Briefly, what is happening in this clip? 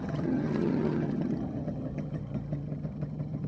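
Motorcycle engine revved up and down over and over as it works over rough ground.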